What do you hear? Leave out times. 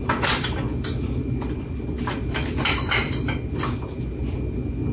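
Scattered light clicks, taps and knocks of hand handling.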